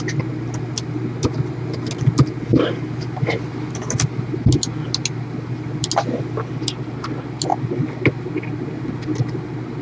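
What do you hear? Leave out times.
Laptop keyboard being typed on: faint, irregular key taps and clicks.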